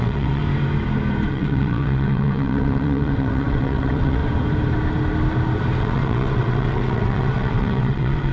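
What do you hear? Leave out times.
A Pro Truck race engine heard from inside the cockpit at racing speed, loud and continuous.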